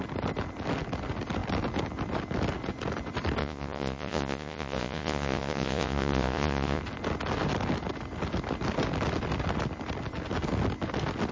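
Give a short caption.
Wind buffeting the microphone of a Lifan Lycan V16 twin-cylinder cruiser motorcycle riding at highway speed, with the engine and road noise running steadily underneath.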